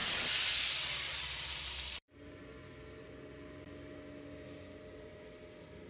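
Angle grinder with a cut-off disc cutting a steel bar held in a vise, a loud hissing screech; the cutting eases off under half a second in and the grinder runs on more quietly before the sound cuts off abruptly about two seconds in. After that only a faint steady hum remains.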